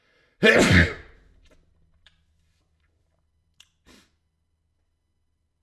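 A person sneezing once, loudly, about a second in, followed by a few faint clicks.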